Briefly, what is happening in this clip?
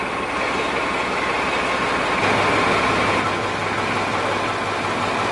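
British Railways Class 14 diesel-hydraulic locomotive's Paxman Ventura diesel engine running steadily while the locomotive stands still.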